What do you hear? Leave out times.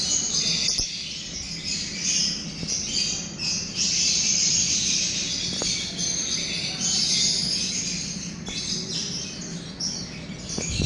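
Caged lovebird chirping in a high, nearly unbroken stream of twittering.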